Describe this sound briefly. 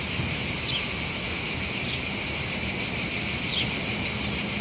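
A chorus of cicadas singing in a steady, unbroken high-pitched buzz, with short high chirps scattered through it.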